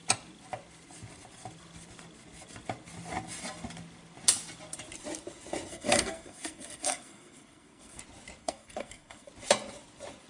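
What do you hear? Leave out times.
Sheet-metal cover being unscrewed and taken off a bench power supply: scattered small metallic clicks and clinks from the screws and tools.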